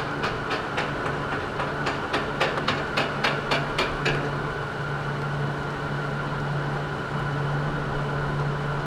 a metal bobsled arrives, transporting systems gets activated.
(SD702, SL502 ORTF)